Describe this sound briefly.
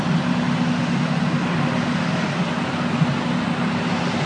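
Steady low rumble of distant engines under an even hiss, with no single event standing out.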